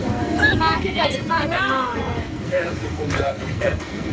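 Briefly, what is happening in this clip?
Steady low rumble of a small passenger train running, heard from aboard.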